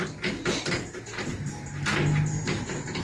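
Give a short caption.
Irregular small clicks and ticks of a screwdriver turning out screws from the plastic housing of a third brake light.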